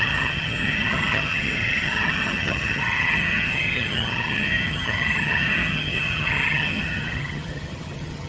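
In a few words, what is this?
frog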